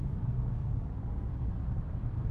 Berlin Bürknerstr., backyard window - wind roar in distant birches
a nice breeze creates an impressive roar in the birches 100m away, mixing with the diffuse sound of distant traffic
(SD702, MKH8020)
Berlin, Germany, 28 January 2016, ~13:00